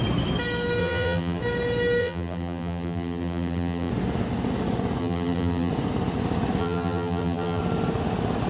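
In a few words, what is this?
train horn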